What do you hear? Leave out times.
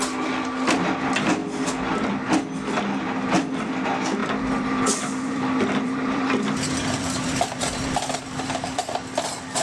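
Mechanical power press running with a steady hum, with irregular clanks and clicks as its die punches teaspoon blanks out of steel sheet and the metal is handled.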